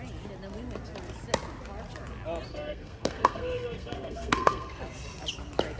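Pickleball paddles striking plastic balls on the surrounding courts: about six sharp pops at irregular intervals, over faint voices.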